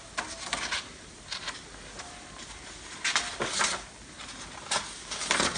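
Paper pages of a book being turned and handled: soft, faint rustles in short bursts, the loudest about three and a half seconds in and again near the end.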